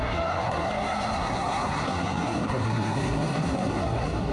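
Jet engine roar from a four-ship formation of fighter jets passing overhead, a loud rushing roar that swells in and holds steady.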